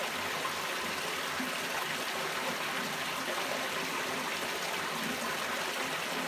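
Water pouring out of the inlet pipe onto the fleece belt of a homemade fleece filter and splashing into the filter trough: a steady rushing and splashing that stays even throughout.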